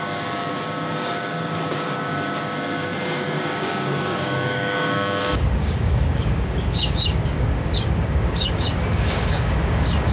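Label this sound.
hair clippers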